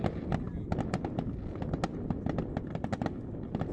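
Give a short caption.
Aerial fireworks bursting and crackling: a rapid, unbroken string of sharp pops over a low rumble.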